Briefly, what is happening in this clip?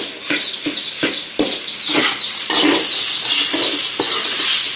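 A metal spatula scraping and knocking against a wok as rice is stir-fried, with the oil sizzling.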